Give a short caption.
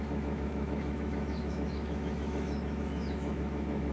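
Steady low hum of room and microphone noise, with a few faint scattered ticks.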